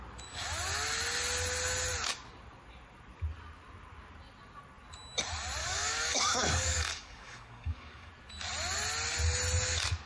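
Cordless drill driving a small twist bit into a wooden instrument body, run three times in short bursts. Each burst spins up with a rising whine, holds steady while the bit cuts, and cuts off sharply. The middle burst is the loudest.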